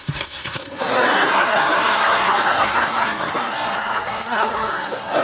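Studio audience laughing. It starts about half a second in and holds as a steady wave of laughter to the end.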